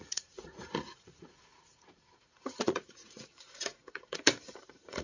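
Clear plastic blister tray being handled, with clippers ready to cut it: scattered sharp clicks and crinkles in short clusters, with a quiet stretch around two seconds in.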